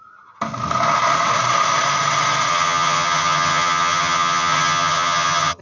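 Electric blender motor running as it purees chopped tomatoes. It starts under a second in, runs steadily and loudly for about five seconds, and cuts off suddenly.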